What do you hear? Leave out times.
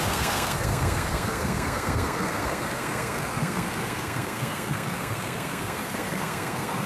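Small forest river flowing over rocks and branches: a steady rush of water.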